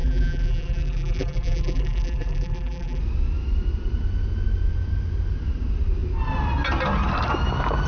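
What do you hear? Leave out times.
A siren slowly rising and falling in pitch over wind rumble on the microphone.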